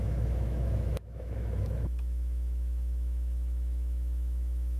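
Background room noise cuts off with a sharp click about a second in, leaving a steady electrical mains hum with hiss.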